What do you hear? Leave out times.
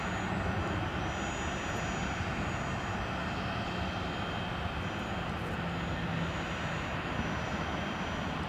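Cessna Citation Latitude business jet's twin Pratt & Whitney Canada PW306D turbofans running steadily at low taxi power: an even rumble with a faint high whine.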